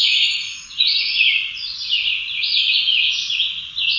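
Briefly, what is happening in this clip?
A dense chorus of birds chirping.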